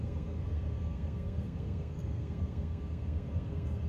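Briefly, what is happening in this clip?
Steady cabin noise inside an airliner in flight: a deep, even drone of engines and airflow with a few faint steady hums above it.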